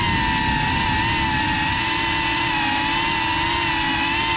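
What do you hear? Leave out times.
FPV quadcopter's brushless motors and propellers, heard from the onboard camera: a steady, loud whine whose pitch wavers slightly with throttle, over a rough rushing low end.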